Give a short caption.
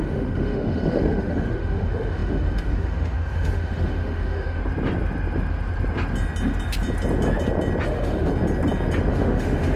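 A consist of EMD SD40-series diesel locomotives rolling slowly past, their engines running with a steady deep rumble and a steady whine.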